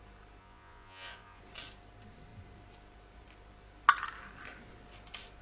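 Small parts and a plastic cup being handled and set down on a 3D printer's bed: soft handling noises, then one sharp clink about three and a half seconds in, followed by a few lighter ticks.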